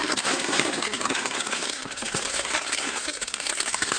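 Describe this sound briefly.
Soaked raw rice tipped from a bowl into a pot of boiling water.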